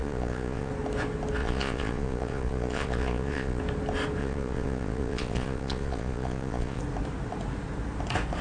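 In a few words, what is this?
computer keyboard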